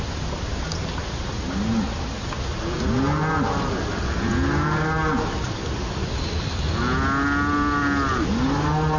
Märkische Schweiz, Dinosaurs roaring
Early that morning a prehistoric atavism woke me up. Dinosaurs, right here, out on the meadows.
Müncheberg, Germany